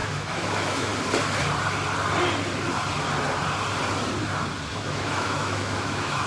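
Indoor pool's water jets running: a steady pump hum under the rush of churning water.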